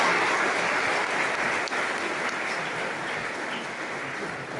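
Audience applauding, loudest at first and slowly dying away.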